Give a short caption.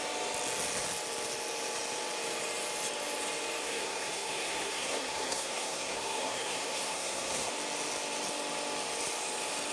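Belt grinder with a wide abrasive belt running steadily while a steel horseshoe is pressed against it and ground, a constant whine over the hiss of the grinding.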